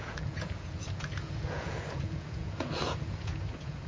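Small clicks and scrapes of chopsticks against a metal pot and cup as food is lifted out of a simmering pot, with a couple of short swishes, over a steady low rumble.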